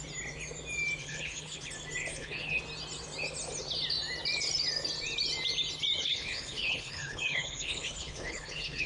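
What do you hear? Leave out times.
A dense chorus of many birds chirping and singing at once, short calls and trills overlapping throughout, over a faint steady low hum.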